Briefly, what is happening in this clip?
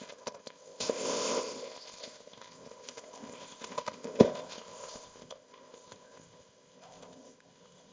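Stones and earthen rubble tipped out of a metal wheelbarrow.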